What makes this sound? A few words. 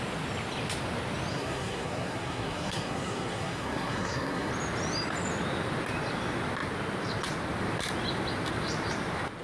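river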